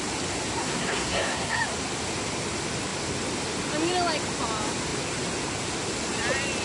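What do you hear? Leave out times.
Small mountain creek rushing over rocks in a steady whitewater cascade.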